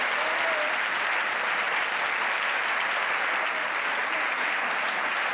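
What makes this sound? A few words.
applause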